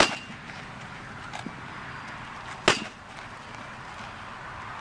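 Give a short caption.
A heavy wooden stake swung two-handed strikes a punching bag wrapped in carpet and duct tape.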